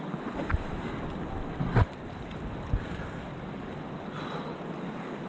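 Whitewater rushing around a kayak as it crosses a rapid, a steady roar of water with wind on the microphone. A sharp thump about one and a half seconds in, with lighter knocks about a half and two and a half seconds in.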